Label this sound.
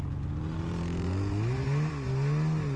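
snowmobile engine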